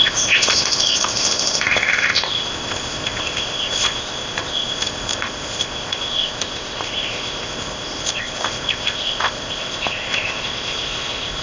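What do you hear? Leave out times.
Rocks clacking and knocking against each other as stones are tossed and stacked into a ring on the forest floor.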